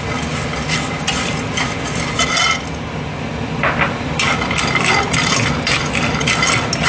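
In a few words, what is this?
frying pan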